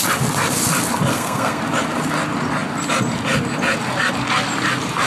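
Pit bull panting with its mouth open: a steady run of quick, breathy pants.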